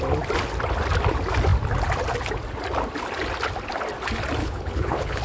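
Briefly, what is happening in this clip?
River water rushing steadily, with irregular gusts of wind buffeting the microphone.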